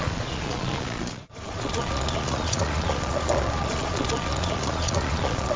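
Chickens clucking in the background with faint crackling ticks from a charcoal fire. The sound drops out briefly about a second in.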